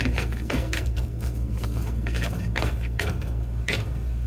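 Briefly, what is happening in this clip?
Raw sliced beef squelching and slapping wetly as bare hands toss it in marinade in a bowl, a few short irregular squishes. A steady low hum runs underneath.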